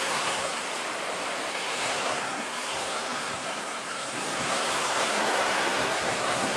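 Sea surf washing on a beach, a steady hiss that swells and eases, with wind buffeting the microphone. The sound drops out for an instant near the end.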